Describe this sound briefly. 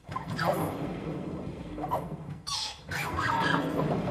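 Sliding blackboard panels run along their rails in two long, rough, squeaky pushes.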